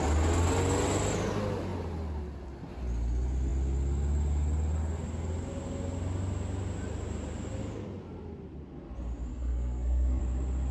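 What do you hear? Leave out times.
Mitsubishi light truck's diesel engine pulling away.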